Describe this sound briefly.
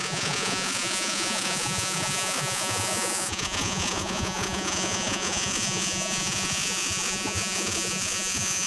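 Airliners passing low overhead on final approach with landing gear down, their engines giving a steady loud rumble with a high whine and a slow sweeping, phasing change in tone as each plane moves overhead. The sound changes abruptly several times where passes of different planes are spliced together.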